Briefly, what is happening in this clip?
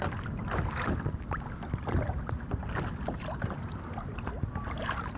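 Sea water slapping and splashing against a kayak's hull on choppy water, with many irregular small splashes and knocks.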